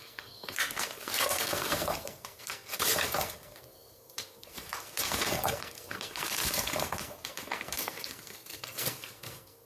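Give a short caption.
A plastic bag crinkling as lumps of jaggery are tipped from it into a stainless steel pot of water, with quick clicks and knocks of the lumps.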